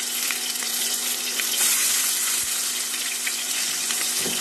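Sliced onion, dried red chillies and whole garlic bulbs sizzling steadily in hot mustard oil in a nonstick wok, with scattered crackles and spits. This is the tempering (phoran) stage of the frying.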